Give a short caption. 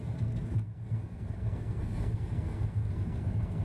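Steady low rumble inside the cabin of an Airbus A330 rolling along the runway after landing.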